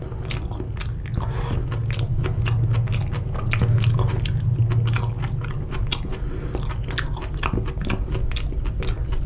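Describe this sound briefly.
Close-miked ASMR eating sounds: a man chewing mouthfuls of chicken curry and rice, with a dense run of quick wet smacks and clicks.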